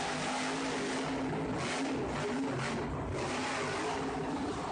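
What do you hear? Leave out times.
Monster truck engine revving hard as the truck drives across the dirt, a loud continuous engine noise whose pitch rises and falls with the throttle.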